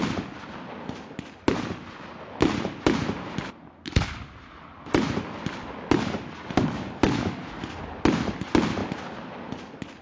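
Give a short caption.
Fireworks display.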